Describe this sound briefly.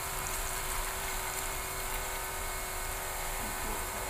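Coconut milk poured from a bowl into a wok of raw vegetables, a soft steady trickle and splash, over a constant electrical hum.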